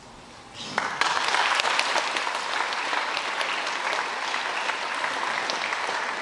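Large audience applauding, the clapping starting about half a second in and then going on steadily.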